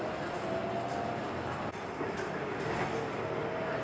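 Steady engine and road rumble inside a moving city bus, with a faint whine that shifts up and down in pitch.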